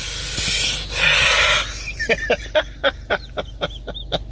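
A man laughing hard: breathy, wheezing exhales, then a quick run of short, sharp laugh bursts, about four a second, that trail off.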